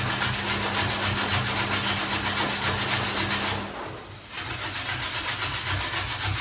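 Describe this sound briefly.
Food being grated on a box grater: repeated rasping strokes against the metal blades.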